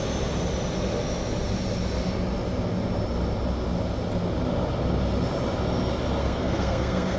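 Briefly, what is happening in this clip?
Floatplane turboprop engines running.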